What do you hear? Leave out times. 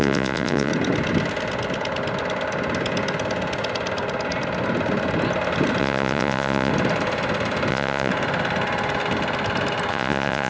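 Single-cylinder diesel engine of a Kubota two-wheel walking tractor chugging steadily under load as it pulls a trailer cart through mud.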